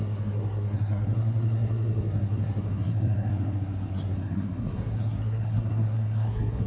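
Steady low mechanical hum from a motor or engine running. Faint short high chirps come through now and then, and there is one soft thump near the end.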